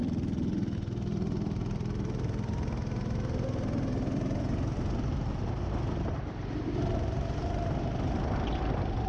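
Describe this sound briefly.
Racing kart engine accelerating out of the pit lane.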